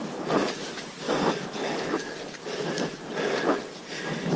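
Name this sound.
footsteps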